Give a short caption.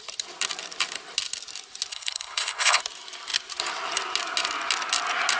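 Ratchet socket wrench on an extension bar working a bolt loose, giving irregular sharp metallic clicks and clinks, with a few louder knocks of metal on metal.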